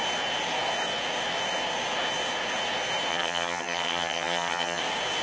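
CNC wood router running, a steady machine noise with a thin high whine held over it.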